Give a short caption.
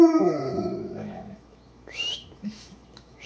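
Old English Sheepdog howling, set off by an emergency broadcast system test: one long howl that rises in pitch, holds.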